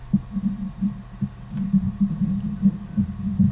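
Low, irregular bass pulses throbbing over a steady hum, starting about half a second in and stopping at the end.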